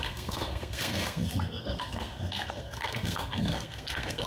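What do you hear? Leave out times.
A Rottweiler eating moistened kibble from a stainless steel bowl: irregular wet chomping, crunching and lapping, with small clicks of kibble and teeth against the metal.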